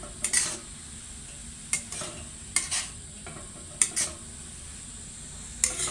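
A spoon scraping the pan in short strokes, often in pairs, every second or so, as halwa is stirred, over a steady faint sizzle. The halwa is being cooked before milk is added.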